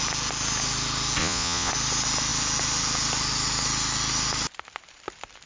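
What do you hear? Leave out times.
An Isuzu ten-wheel truck's diesel engine revs up quickly and is held at steady high revs as the loaded truck tries to pull out of the mud.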